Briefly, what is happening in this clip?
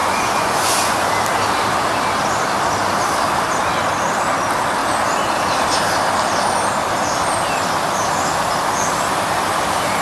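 Large flock of common starlings in a murmuration, many birds calling at once into a steady hissing chatter, with scattered higher chirps and clicks.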